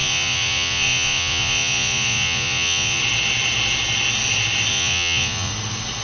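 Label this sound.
angle grinder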